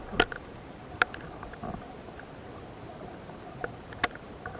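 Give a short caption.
Underwater sound.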